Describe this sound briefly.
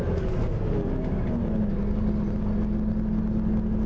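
Scania OmniCity single-deck bus heard from inside the passenger saloon. The engine note falls as the bus slows.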